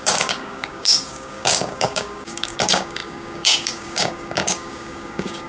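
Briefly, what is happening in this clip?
A bar of dark chocolate snapped into pieces by hand, the pieces dropping and clinking into a glass mixing bowl: a long, irregular run of sharp snaps and clicks.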